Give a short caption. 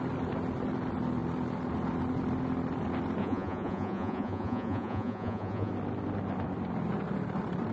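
Briggs & Stratton LO206 single-cylinder four-stroke kart engine running hard under race load, heard onboard, its pitch rising and falling slowly as the driver accelerates and lifts. Other karts' engines run close around it.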